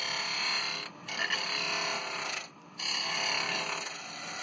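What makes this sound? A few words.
wood lathe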